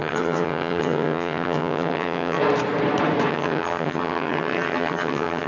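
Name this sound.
aircraft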